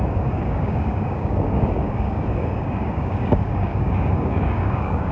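Freight cars rolling slowly past, a steady low rumble of wheels on rail, with one sharp click about three seconds in.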